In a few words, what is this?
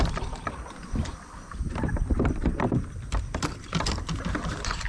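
kayak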